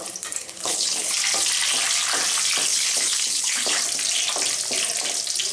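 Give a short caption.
Whole spices (cinnamon and bay leaves) sizzling in hot oil in a stainless steel kadai, with a wooden spatula scraping and stirring them.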